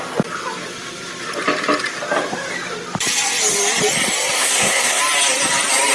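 Handheld angle grinder with a sanding pad sanding a pine board. Its motor cuts in suddenly about halfway through and runs steadily, the whine wavering in pitch as the pad is pushed across the wood. Before that, a few scattered light knocks and clicks.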